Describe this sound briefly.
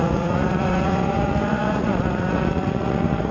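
Open-wheel formula race car's engine, heard onboard at race speed.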